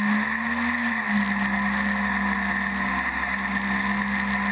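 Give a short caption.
Mini jet boat's engine running steadily under way.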